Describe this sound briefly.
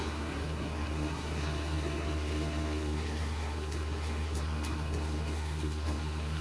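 Fishing boat's engine running steadily while the boat is underway: a constant low drone that stays even throughout.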